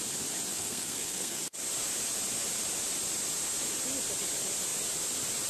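Loud, steady rush of a waterfall's falling water and spray close to the microphone, like heavy rain, with a split-second dropout just under two seconds in.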